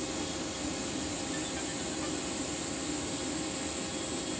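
TIG welding arc burning steadily along a pipe joint: an even, unbroken hiss with a faint hum under it.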